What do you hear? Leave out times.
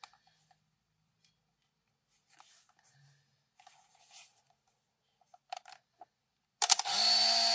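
A Fuji DL 95 (Discovery 90) 35mm compact film camera being operated.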